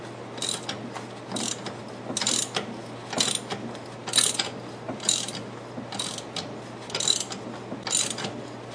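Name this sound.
ratchet wrench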